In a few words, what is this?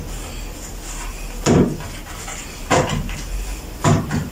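bread handling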